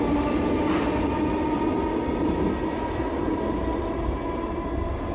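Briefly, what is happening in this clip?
Merseyrail electric multiple unit pulling away into the tunnel. Its traction motors give a whine of several tones that climb steadily in pitch as it gathers speed.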